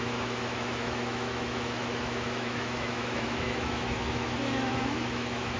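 Steady machine hum with a constant low tone and an even hiss over it, unchanging throughout.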